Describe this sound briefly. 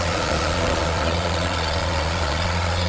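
Heavy diesel engine running steadily with a low, even drone.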